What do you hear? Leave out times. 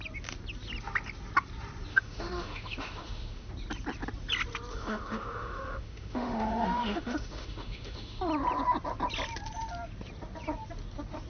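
A mixed flock of young hens (Starlight Green Eggers, Sapphire Gems and Rhode Island Reds) clucking and calling on and off in short clusters.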